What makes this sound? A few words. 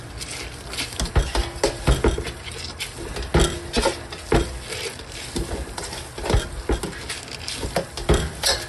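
kneading leaves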